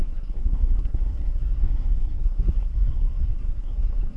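Pickup truck engine idling rough, a steady low rumble heard from inside the cab.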